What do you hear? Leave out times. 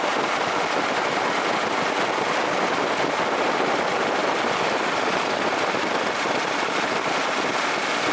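Helicopter noise heard from on board: a loud, steady rush of turbine and rotor with a thin, steady high whine on top.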